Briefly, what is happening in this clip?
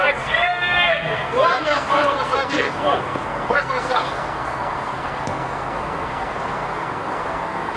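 Live sound of an amateur football game: players shouting to each other over a steady background noise, with sharp thuds of the ball being kicked now and then.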